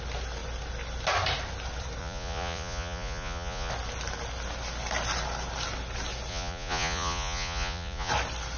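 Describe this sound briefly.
Pasta in a cream sauce faintly sizzling in a pot while a wooden spoon stirs it, with soft scraping.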